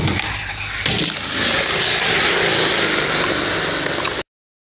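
Skateboard on concrete: a few sharp clacks of the board and wheels landing in the first second or so, then a steady rolling rumble of the wheels across the concrete that cuts off abruptly near the end.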